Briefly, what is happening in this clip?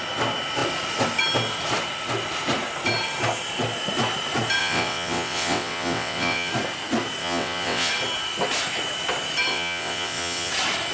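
Knox & Kane steam locomotive No. 58 working a passenger train.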